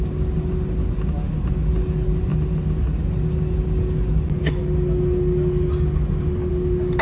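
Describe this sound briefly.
Cabin drone of an Airbus A320 taxiing, its engines at idle.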